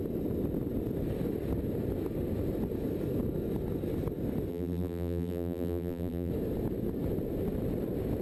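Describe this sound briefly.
Motorcycle riding heard from a camera mounted on the bike: a loud, steady rumble of wind on the microphone mixed with the engine running, with no clear engine pitch standing out.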